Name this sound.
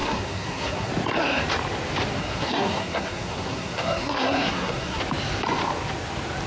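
tennis ball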